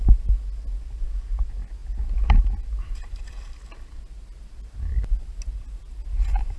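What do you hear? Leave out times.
Low rumble of movement and handling on a body-worn camera's microphone, with a few dull knocks.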